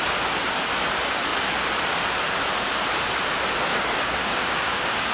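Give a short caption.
Steady rushing of a rocky mountain trout stream's running water, an even hiss that does not change.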